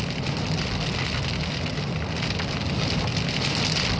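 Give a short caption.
Steady, dense crackling and hissing noise over a low rumble, with no single event standing out.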